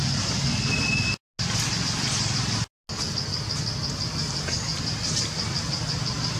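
Insects chirring steadily in a high, pulsing trill over a low rumbling background noise, with the audio cutting out briefly twice. Near the end a brief pitched call or tone sounds for about a second.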